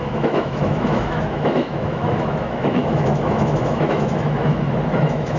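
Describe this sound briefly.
JR 701 series electric train running along the line, heard from inside the rear cab: a steady low hum and running noise with the wheels clicking over the rail joints.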